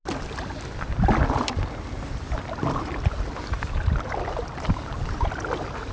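Double-bladed paddle strokes from a folding sea kayak on calm sea, starting a moment in: the blades dip and splash about every second and a half, with water swishing past the hull and a low rumble underneath.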